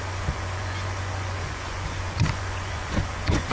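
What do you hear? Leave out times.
Computer keyboard keystrokes.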